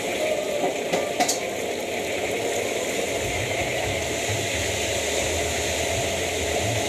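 Food deep-frying in a large wok of hot oil: a steady bubbling sizzle over a gas wok burner. A low rumble joins about three and a half seconds in, and there are a couple of light clicks near one and a half seconds in.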